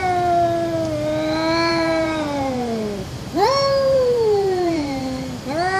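Two cats caterwauling at each other in a face-off: long, wavering yowls of two to three seconds each, one after another, each rising at the start and sliding down at the end. These are aggressive threat calls between rival cats squaring up to fight.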